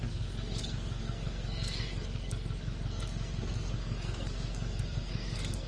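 Vehicle engine idling: a steady low hum.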